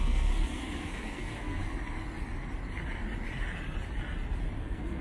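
City street traffic noise: a steady hiss with a low rumble, a little louder in the first second.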